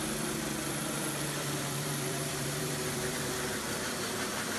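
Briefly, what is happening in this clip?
Medical helicopter's turbine engine and rotor running steadily as it flies away after lifting off, the pitch drifting slightly lower.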